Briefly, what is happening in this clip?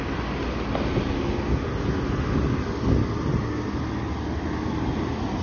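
City street traffic.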